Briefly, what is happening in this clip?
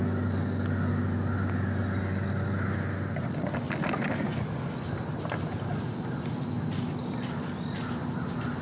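Steady, high-pitched chorus of insects such as crickets in autumn woodland.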